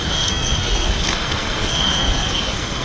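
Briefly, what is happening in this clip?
Insects calling in a high, shrill, steady tone that pulses on and off in short repeated phrases.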